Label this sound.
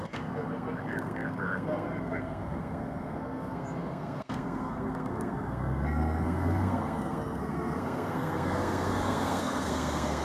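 fire engine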